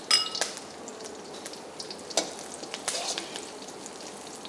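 Dried red chillies, curry leaves and cumin sizzling and crackling in hot oil, the tempering stage of a South Indian curry, while a metal spatula stirs them. The spatula clinks against the pan, most sharply about a third of a second in.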